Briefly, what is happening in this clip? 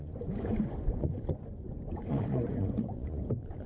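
A small wooden fishing boat being worked at sea with no engine, with wind on the microphone and the low noise of water.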